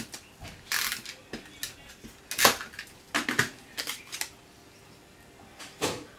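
Small cardstock panels being handled, slid and set down on a cutting mat: scattered light taps and paper rustles, the sharpest about two and a half seconds in.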